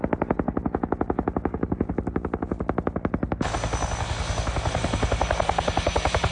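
Two-bladed Huey-style helicopter rotor beating in a rapid, even rhythm. About three and a half seconds in, the sound switches to a closer helicopter on the ground, with a rushing noise and a high steady whine over the rotor beat.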